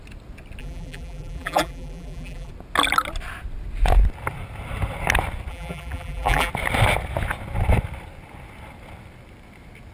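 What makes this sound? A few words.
water splashing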